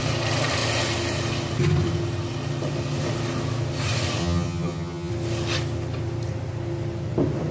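Mutton and tomatoes sizzling in a pot as they are stirred with a spoon. The spoon gives a loud knock against the pot about two seconds in, then a few lighter clicks. A steady low hum runs underneath.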